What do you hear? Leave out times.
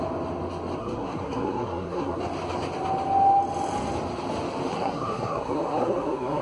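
Inside a GT8N low-floor tram moving off and gathering speed: the original GTO traction inverter driving its four Alstom motors gives a whine of several tones that rise in pitch in steps, over a steady rumble of wheels on the rails.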